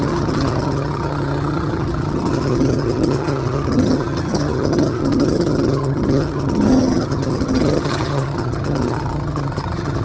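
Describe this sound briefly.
Small off-road vehicle engine running at low speed over rough, rutted ground, its pitch rising and falling as the throttle is worked.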